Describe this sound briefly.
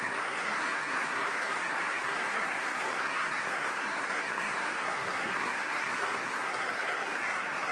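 Large audience applauding steadily.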